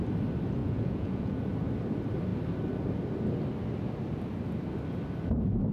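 Thunderstorm: a steady low rumble of thunder over rain, then a sudden loud thunderclap about five and a half seconds in, followed by a second crack.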